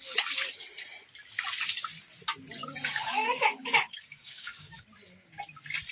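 Raw rice being washed by hand in water in a steel bowl: the grains are rubbed and swished, giving irregular bursts of splashing and sloshing.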